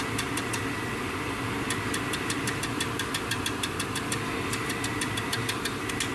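Stiff stippling brush dabbing weathering colour onto the plastic wing of a scale-model aircraft: faint, irregular light taps, a few a second, coming faster near the end.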